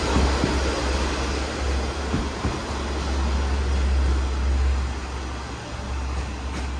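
JR West KiHa 40-series diesel railcars pulling out, with a low diesel drone and a few wheel clicks over rail joints. The sound fades over the last few seconds as the train draws away.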